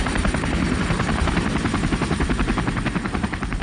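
Helicopter rotor beating in a rapid, even rhythm, fading steadily.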